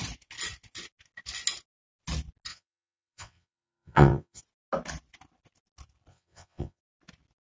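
Pakoras dropped by hand into an aluminium pot of kadhi, heard as a string of short, irregular plops and knocks, the loudest about four seconds in. Lighter ticks follow as the pot is stirred with a wooden spoon near the end.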